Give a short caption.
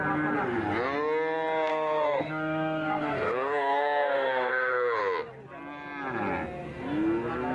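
Young cattle mooing: a series of about five long, drawn-out moos, one after another and partly overlapping, each rising and falling in pitch.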